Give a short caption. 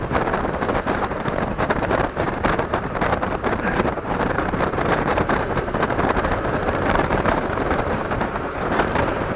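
Wind rushing and buffeting on the microphone of a camera on a moving motorcycle, with the bike's engine and road noise underneath.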